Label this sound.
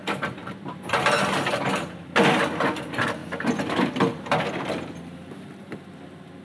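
hydraulic breaker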